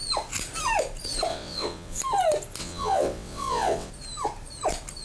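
Tibetan Terrier puppy whimpering in a string of short, falling whines, about two a second, as its ticklish feet are trimmed. Sharp clicks of grooming scissors snipping around the pads come in between.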